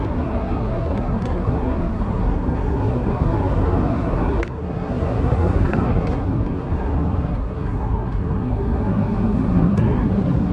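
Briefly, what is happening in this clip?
Steady rumble of wind and rolling noise on a handlebar-mounted camera while riding a mountain bike beside street traffic, with a couple of short knocks from bumps.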